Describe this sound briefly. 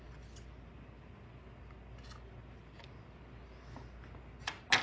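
Metal scissors snipping yarn.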